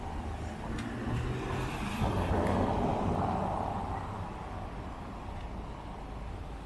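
Car tyres hissing past on wet asphalt, swelling to a peak about two and a half seconds in and fading over the next two seconds, over a steady wash of traffic noise on a rainy street. A few light ticks come just before the swell.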